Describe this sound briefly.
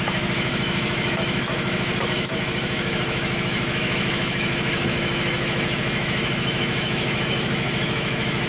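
An engine idling steadily.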